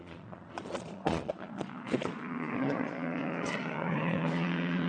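Car sounds: a few clicks and knocks as an SUV door is opened, then a steady vehicle hum that grows louder about halfway through and cuts off suddenly just before the end.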